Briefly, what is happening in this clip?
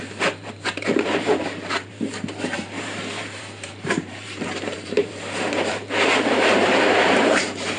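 Cardboard box flaps and white foam packing inserts rubbing, crackling and scraping as they are handled and pulled apart.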